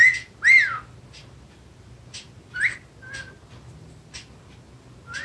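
Blue-headed pionus parrot whistling: two loud whistles in quick succession at the start, each gliding up and then back down, then a shorter rising whistle with a brief level note about two and a half seconds in, and another rising whistle near the end that settles on a held note. Faint soft clicks come between the whistles.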